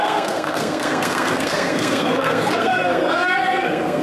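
Indistinct voices in a large, echoing hall: audience members calling out and talking, with a few short clicks early on.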